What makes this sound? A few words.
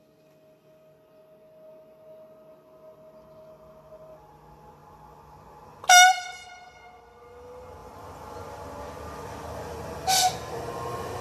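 electric train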